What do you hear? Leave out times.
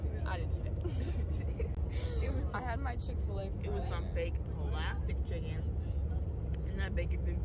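Steady low rumble of a charter bus heard from inside the passenger cabin, with voices talking over it on and off.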